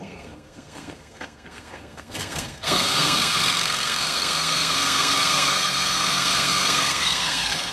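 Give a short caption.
Cordless drill driving a screw through a board into sheet metal without a pilot hole, with the screw slow to bite. A short burst and a few brief pulls of the trigger.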